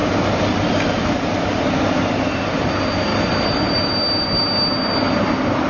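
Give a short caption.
Class 47 diesel locomotive's engine running with a steady drone as it hauls coaches into the platform.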